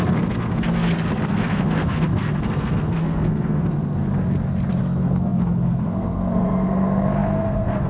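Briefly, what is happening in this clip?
Honda CBR250RR parallel-twin engine running under way, with wind rushing over the microphone. The wind dominates the first part, and later the engine note comes through more clearly, rising and falling as the revs change.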